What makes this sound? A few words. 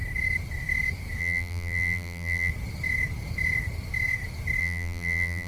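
chirping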